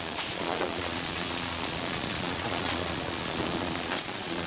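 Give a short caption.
Loud, steady rushing noise from a vehicle travelling along a wet road, over a low steady drone.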